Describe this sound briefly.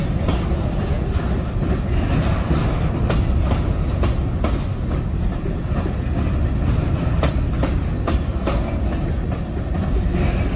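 Railroad cars rolling past: a steady low rumble with wheels clicking over the rail joints.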